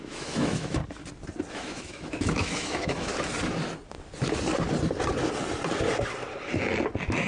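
Cardboard packaging being opened and handled: box flaps and an inner box scraping and rustling, with a few sharp taps, the loudest about two seconds in.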